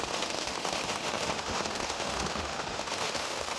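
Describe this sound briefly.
Rain falling steadily onto a wet street and yard.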